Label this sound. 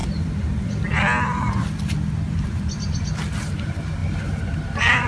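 cat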